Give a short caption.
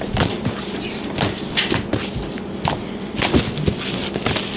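Purple slime being squeezed and kneaded by hand, giving irregular sharp clicks and pops from trapped air.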